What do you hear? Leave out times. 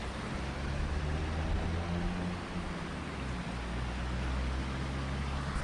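Steady rush of water from a small river cascade, with low thumps of wind and handling on the microphone.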